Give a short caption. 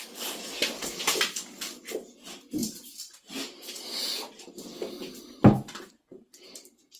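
Bulldog-type dogs breathing and sniffing noisily close by, in short irregular bouts.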